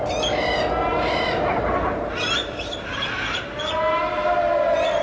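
Several harsh, bird-like squawking calls, one long call near the end, over a dense noisy background; the sound cuts off abruptly just before the end.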